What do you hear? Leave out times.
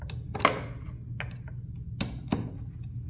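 Hand screwdriver turning screws into a Kawasaki Ninja 400's plastic airbox lid: scattered clicks and knocks of the tool and screws against the plastic, over a steady low hum.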